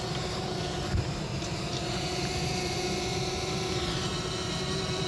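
DJI Mavic quadcopter drone in flight, its propellers giving a steady hum with a fainter higher whine. A brief low thump about a second in.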